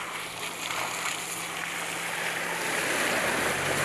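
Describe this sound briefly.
Dacia Duster 4x4's engine running steadily at low revs under load off-road.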